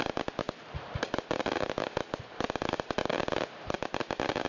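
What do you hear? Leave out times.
Daytime fireworks.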